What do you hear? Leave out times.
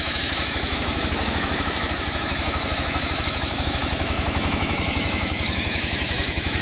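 A homemade circular sawmill ripping lengthwise through a mahogany log. The engine driving the blade runs steadily with a fast, even pulse, under the continuous hiss of the blade cutting the wood.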